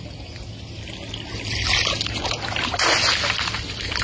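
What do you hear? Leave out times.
Shallow paddy water sloshing, splashing and trickling in irregular bursts as a mesh ring-net fish trap is dragged through it and lifted, water running off the netting.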